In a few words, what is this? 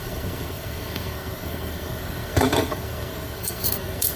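cutlery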